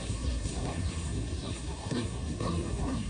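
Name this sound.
bird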